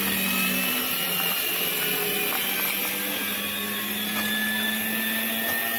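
CNC gantry machine's drive motors whining as they carry a spring-loaded ballpoint pen across a plywood sheet, marking out parts. The pitch drops sharply just after the start, then creeps slowly up.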